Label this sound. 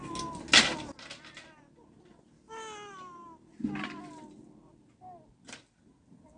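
baby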